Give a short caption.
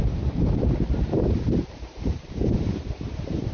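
Wind buffeting the microphone outdoors: an uneven low rumble that swells and fades in gusts.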